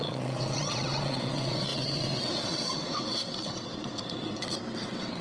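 Engines running steadily while mowing: the small lawn mower engine mounted on the front of the car and the car's own engine, heard from inside the car. A steady hum drops out about two seconds in, and a few sharp clicks follow.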